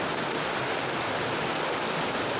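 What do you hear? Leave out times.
Stream rushing over bedrock ledges.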